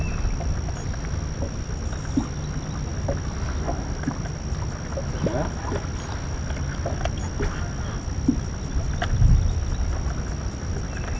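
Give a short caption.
Ambient sound on the deck of a bass boat drifting on a lake: a steady low rumble of wind and water against the hull, with scattered small clicks and knocks.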